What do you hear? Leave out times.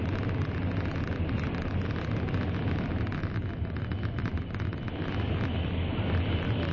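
Cabin noise of an N700 series Shinkansen running at speed: a steady loud low rumble with rushing noise.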